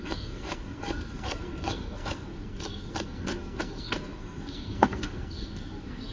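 Knife chopping red onion on a wooden cutting board: a steady run of short knocks, about two or three a second, with one sharper knock about four and a half seconds in.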